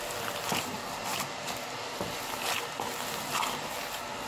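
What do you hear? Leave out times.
Hands in disposable gloves kneading a minced chicken and breadcrumb köfte mixture in a bowl: irregular soft squelches and sharp little clicks, about a dozen, over a faint hiss.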